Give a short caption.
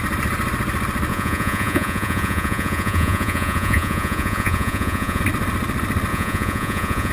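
Suzuki DR650's single-cylinder engine running at low speed, heard close up from the bike.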